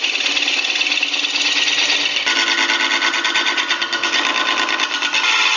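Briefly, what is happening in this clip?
Hand turning tool cutting a spinning glued-up laminated wood blank on a lathe.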